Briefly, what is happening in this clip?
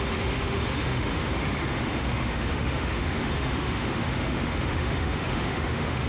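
Steady, unbroken running noise, heaviest at the low end, from carbon-arc lead welding as the glowing carbon rod heats molten lead on an industrial battery terminal.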